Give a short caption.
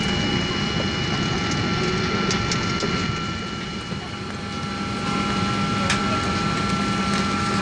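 Steady hum of a parked Boeing 737-800's cabin, with a few held tones over a low rush.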